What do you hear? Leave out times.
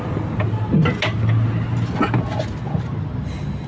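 A few sharp metallic clicks and clinks from hand work on the opened cylinder head of a 1.5 dCi diesel engine.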